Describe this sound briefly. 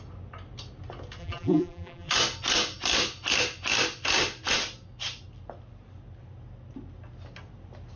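Cordless drill-driver on a long extension bar unfastening bolts on a scooter engine, run in short trigger bursts.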